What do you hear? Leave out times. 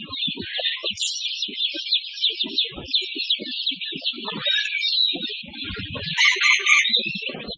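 Many baby chicks peeping, a dense high-pitched cheeping.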